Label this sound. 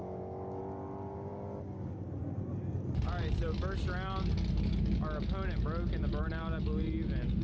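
race car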